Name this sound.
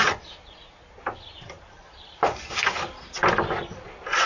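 filing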